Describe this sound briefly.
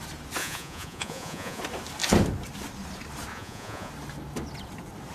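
Handling of a hand saw blade near the rusty suspension.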